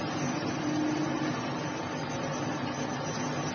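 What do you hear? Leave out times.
Metal lathe running with a steady hum.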